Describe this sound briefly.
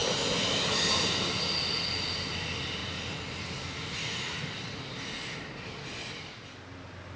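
Amtrak Superliner passenger cars rolling past on a tight curve, their wheels squealing in high steady tones against the rail over a rumble of wheels on track.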